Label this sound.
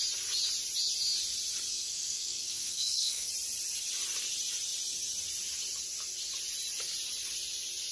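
insects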